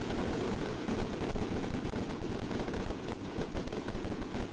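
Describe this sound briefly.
Fireworks display.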